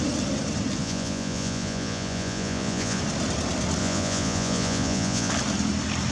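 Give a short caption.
Steady outdoor background rumble and hiss.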